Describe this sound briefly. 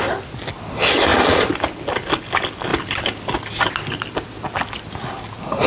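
Close-miked eating of spicy seafood jjamppong ramen: wet chewing with many small clicks.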